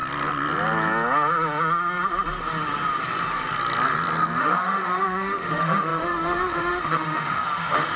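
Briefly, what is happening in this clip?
KTM 150 SX single-cylinder two-stroke motocross engine, heard from on the bike, revving hard and easing off over and over as it is ridden around a dirt track.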